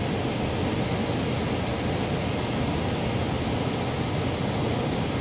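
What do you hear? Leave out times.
Air handler running with its heat strips energized: a steady rush of blower air over a low hum.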